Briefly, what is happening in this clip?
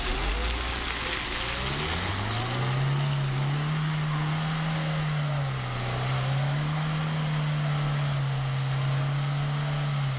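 Lada 4x4 Urban's 1.7-litre four-cylinder engine revving hard under load as it climbs a muddy slope with wheels spinning, its centre differential unlocked and tyres at a high 2.2 bar. The engine note rises and falls with the throttle.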